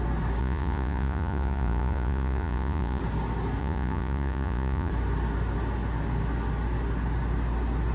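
Steady low rumble and hum inside an enclosed Ferris wheel gondola as the wheel turns and carries it upward; even and unbroken, with no distinct knocks or tones.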